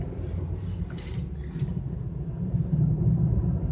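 Steady low rumble of a car's engine and tyre road noise, heard from inside the cabin while driving.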